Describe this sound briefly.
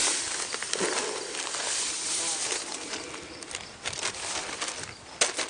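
Plastic zip-top bag crinkling as a cinnamon-sugar mix is shaken out of it into a pot of sliced apples.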